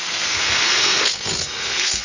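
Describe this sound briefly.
Electric demolition hammer chiseling up saltillo tile.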